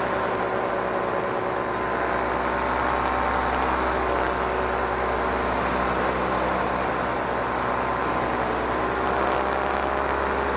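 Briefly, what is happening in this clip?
Paramotor engine and propeller running steadily in flight, the engine note drifting slightly up and down with the throttle, over a deep low rumble.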